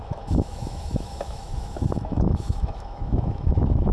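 Riding noise of a road bicycle rolling along an asphalt road, picked up by an action camera worn on the rider: low wind and road rumble with many irregular bumps and rattles.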